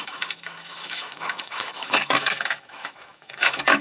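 Small handling sounds on a workbench: a pencil scratching as it traces around a tin can held on an OSB board, with a few light knocks and clicks, the sharpest near the end.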